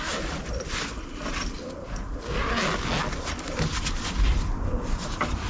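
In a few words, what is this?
zipper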